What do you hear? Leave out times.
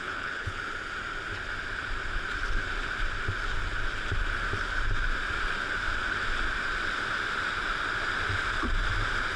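Whitewater rapids rushing steadily around a kayak, with irregular low thumps throughout.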